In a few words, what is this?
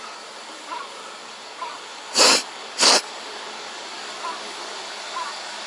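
sniff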